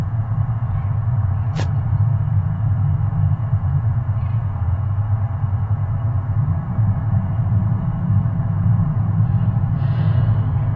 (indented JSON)
{
  "title": "Tempelhof, Berlin - fence vibration and a signal",
  "date": "2013-12-17 13:35:00",
  "description": "sound and vibrations of a long barrier fence around the planned pond area. there's a strange signal audible in the recording. i've heard it before, and first i thought it's a microphone malfunction. but it seems it's induced by activity from the nearby former radar station (or listening post?) which is odd. is it still active?\n(PCM D50, DIY contact mics)",
  "latitude": "52.48",
  "longitude": "13.40",
  "altitude": "41",
  "timezone": "Europe/Berlin"
}